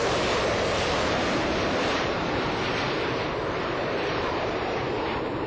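The F-35 Lightning II fighter jet's Pratt & Whitney F135 engine is making a steady rushing noise. The sound turns duller and slightly quieter from about halfway through.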